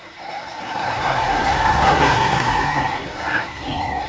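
A motor vehicle passing by, its engine sound swelling to a peak about two seconds in and fading away by about three seconds.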